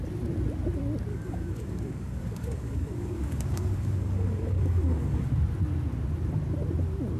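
A flock of feral rock pigeons cooing, many low cooing calls overlapping one after another, over a low steady rumble.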